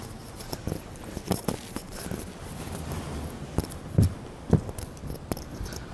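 Shod footsteps crossing sand and then a wooden boardwalk, with rustling handling noise on the microphone. A few sharper knocks come about three and a half to four and a half seconds in, the loudest of them just past four seconds.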